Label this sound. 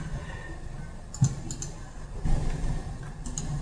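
computer mouse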